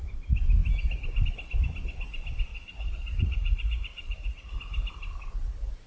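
A long, even, high-pitched animal trill that lasts about five seconds and then stops, over a low, uneven rumble.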